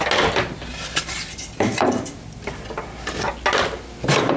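Planed pallet-wood slats being handled and set down on metal bar clamps: irregular wooden knocks and clatters with rubbing as the boards slide against each other.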